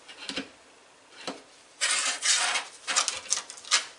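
Steel brake and clutch pedal assembly being handled on a metal workbench: scattered light metal clinks and rattles, with a brief scraping noise about two seconds in.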